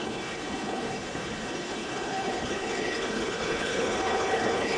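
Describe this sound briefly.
Steady whirring hum of a powered-up Hardinge VMC 1000XP3 vertical machining center, with several steady tones running through it, growing gradually louder.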